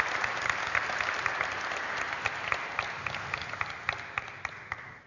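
Audience applauding: many hands clapping at once, steady for several seconds, then dying away near the end.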